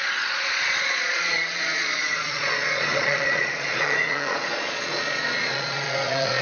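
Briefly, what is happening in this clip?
Angle grinder cutting into the rusty sheet-steel chassis plate of a garden tractor, running continuously. Its motor whine sags and recovers several times as the disc bites into the metal.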